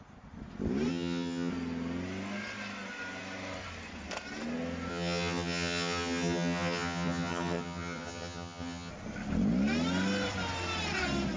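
Lifted Suzuki Jimny's engine revving under load on a steep off-road climb, starting about half a second in. Its pitch rises and falls in repeated surges as the throttle is worked.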